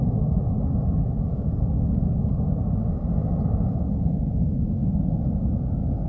虎頭山, Huxi Township - Aircraft flying through
Aircraft flying through, On the coast
Zoom H2n MS +XY
Huxi Township, Penghu County, Taiwan, 21 October 2014, 16:36